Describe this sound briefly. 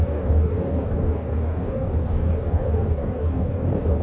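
Wind rumble on a bicycle-mounted GoPro's microphone while riding, with the hum of tyres rolling on asphalt.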